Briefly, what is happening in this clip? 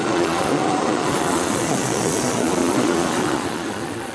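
Stuttgart Stadtbahn DT8 light rail train running past on steel rails, rumbling with thin, high wheel squeal.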